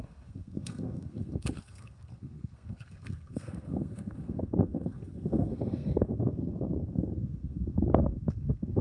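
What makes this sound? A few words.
wind and water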